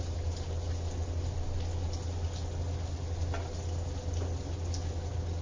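Rava-coated kingfish steaks shallow-frying in hot oil in a pan: a steady sizzle with a few faint pops, over a steady low hum.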